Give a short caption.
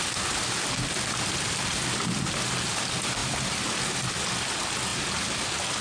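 Steady rain hissing down in a thunderstorm, with low thunder rumbling several times.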